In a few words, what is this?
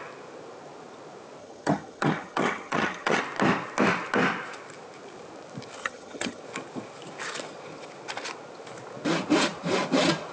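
wood striking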